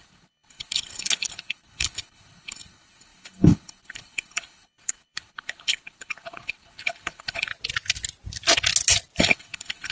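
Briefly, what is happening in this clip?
Hands squeezing and crumbling soft, water-soaked bars of soap.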